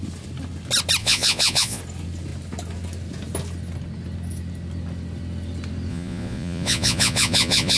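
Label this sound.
parakeet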